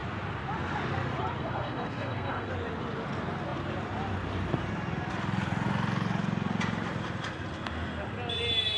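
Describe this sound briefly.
Busy street ambience: many people talking at once over the low rumble of traffic.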